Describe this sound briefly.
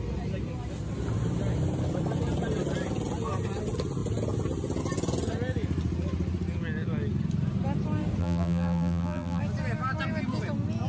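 A steady low engine rumble from a motor vehicle runs under people's voices.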